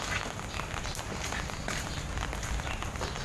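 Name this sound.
birds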